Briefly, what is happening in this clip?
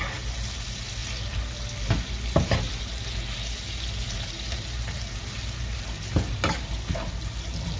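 Salted fish, onions and sweet peppers sizzling in a skillet with a steady hiss. A few sharp knocks of the metal spoon against the pan come as it is stirred.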